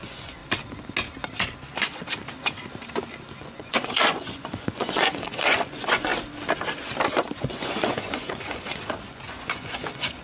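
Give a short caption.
A large knife tapping, splitting and scraping bamboo strips by hand: a string of light sharp clicks and knocks.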